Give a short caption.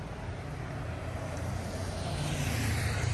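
City road traffic: a steady low rumble of traffic.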